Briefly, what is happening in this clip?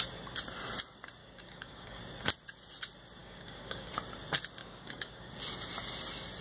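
Snap-off craft knife slicing through paper on a cutting mat: irregular scratchy strokes and sharp ticks of the blade, with the paper rustling now and then as the sheet is shifted.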